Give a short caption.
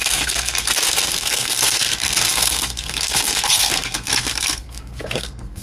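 Wrapper of a Bowman baseball card pack being torn open and crinkled.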